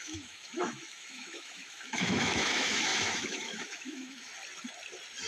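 A child jumping into a river pool: one loud splash about two seconds in, then the water churning and settling.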